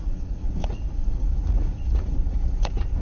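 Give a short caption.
Car driving slowly over a rough gravel road, heard from inside the cabin: a continuous low rumble with frequent sharp clicks and rattles.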